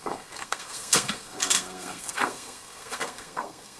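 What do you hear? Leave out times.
Paper rustling and crinkling in irregular short bursts as a large folded paper poster is taken out and unfolded by hand.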